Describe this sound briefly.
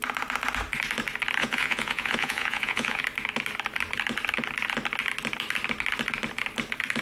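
Fast, continuous typing on a KBD67lite R3 mechanical keyboard with lubed Gateron Milky Top Yellow linear switches, a polycarbonate plate and PBT keycaps. The keystrokes run together densely, broken by a few brief pauses.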